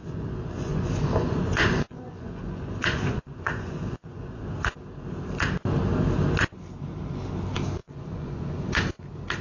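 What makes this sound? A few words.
drill pen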